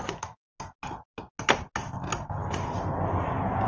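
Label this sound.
USB plug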